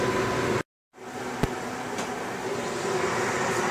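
Pot of tomato sauce boiling on the stove: a steady hiss with a couple of faint pops. The sound drops out completely for a moment about a second in.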